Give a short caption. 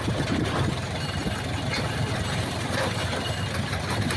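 Engine of a pile-driving rig's winch running steadily as the rig hoists a precast concrete pile, with a few sharp clanks.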